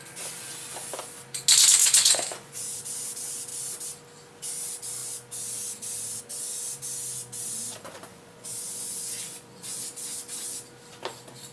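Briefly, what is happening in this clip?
Aerosol spray can of metallic paint spraying a coat onto a car fender: a steady hiss in long passes broken by short pauses.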